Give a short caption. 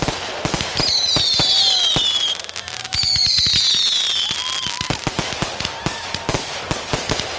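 Consumer fireworks going off in a rapid string of bangs and crackles.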